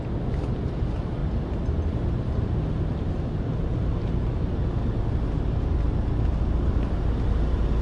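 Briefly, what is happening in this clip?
Outdoor background noise.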